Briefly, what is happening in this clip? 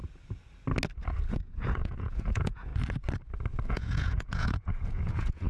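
A crocodilian's jaws gripping and chewing on a camera: teeth knock and scrape against the housing in a fast, irregular series of sharp clicks over a low rumble.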